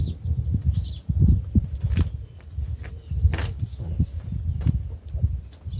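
Wind buffeting the microphone as a low rumble, with a few sharp clicks and rustles from a bundle of bare plum scion twigs being handled and one stem drawn out. Two faint high bird chirps in the first second.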